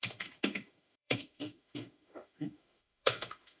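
Typing on a computer keyboard: about a dozen keystrokes in short, irregular runs.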